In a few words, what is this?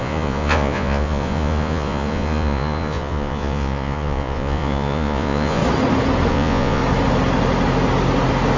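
harvester engine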